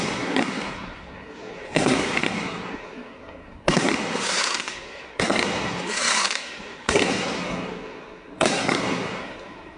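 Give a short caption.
J-Fireworks Lumberjack firework battery firing.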